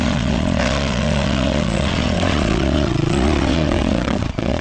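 Kawasaki dirt bike engine revving up and down unevenly under heavy load as it climbs a steep trail.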